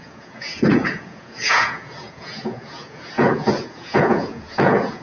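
Whiteboard duster wiping marker writing off a whiteboard in a series of short, separate swipes.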